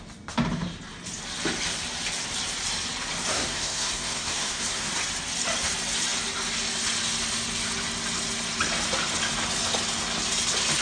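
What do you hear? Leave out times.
Kitchen tap running into a plastic bowl of cabbage leaves in a stainless steel sink, with water splashing as the leaves are rinsed by hand.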